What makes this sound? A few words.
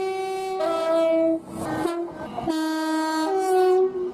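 train horn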